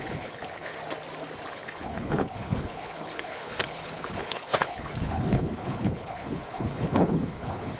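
Wind buffeting the microphone over the distant running sound of a passing East-i track inspection train, with two sharp clicks about halfway through.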